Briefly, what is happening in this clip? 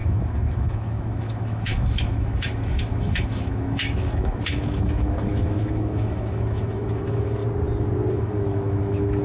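A hand ratchet clicking in short irregular runs while bell-housing bolts on a bus transmission are loosened, over a steady low hum.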